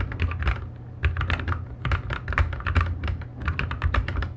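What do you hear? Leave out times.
Fast, continuous touch-typing on a ZSA Moonlander split mechanical keyboard with Kailh Box Black linear switches, one half lubed and the other unlubed, a dense stream of keystroke clacks with a few short pauses. A deep bass boom from the desk resonates under the keystrokes.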